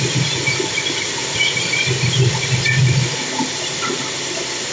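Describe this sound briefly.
Vertical steam engine running: a steady mechanical hum with hissing.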